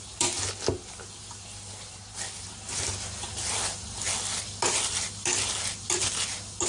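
Wooden spoon mashing and grinding firm lingonberries with sugar by hand: a wet, scraping stir broken by about six sharp knocks of the spoon against the container.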